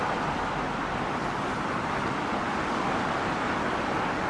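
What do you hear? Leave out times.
Road traffic noise.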